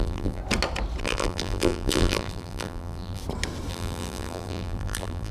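Scattered light clicks and taps from handling a plastic car door handle and a screwdriver. There is a cluster of them in the first two and a half seconds, the loudest a little after two seconds, and one more near five seconds.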